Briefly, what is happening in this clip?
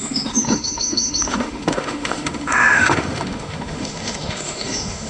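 Birds singing.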